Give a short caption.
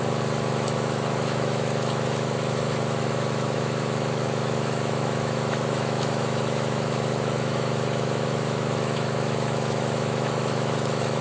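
Small engine-driven water pump running steadily at one constant speed, feeding water through the hose into the hand-turned drill pipe of a well being bored.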